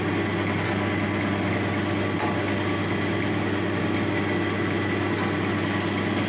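Electric dough roller (sheeter) running with a steady motor hum while a ball of pizza dough is fed through its rollers. A single short click comes about two seconds in.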